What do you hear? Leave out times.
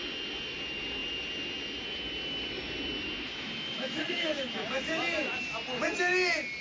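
Jet airliner landing.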